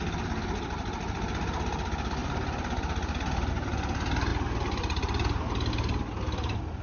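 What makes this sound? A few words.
tractor engine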